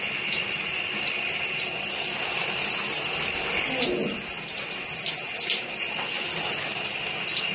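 Shower running, its spray pattering onto wet hair and the tiled stall, with many small sharp splashes on top of a steady hiss.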